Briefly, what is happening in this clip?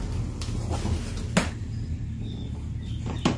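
A few sharp clicks and taps of hands working plastic parts and a hose connector in a car's engine bay, over a steady low hum.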